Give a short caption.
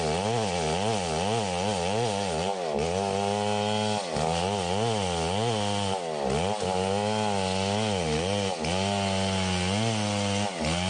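Large Stihl two-stroke chainsaw running at full throttle while ripping lengthwise through a coconut trunk. Its engine note wavers up and down continuously as the chain bites and the load changes.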